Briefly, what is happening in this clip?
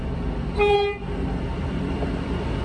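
Class MZ diesel-electric locomotive approaching at the head of a freight train, its engine running with a low rumble that grows steadily louder.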